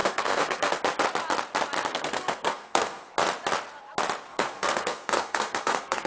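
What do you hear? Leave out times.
A string of firecrackers going off.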